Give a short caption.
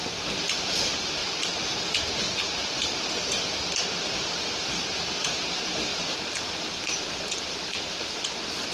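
Close-up eating sounds of a person chewing food eaten by hand.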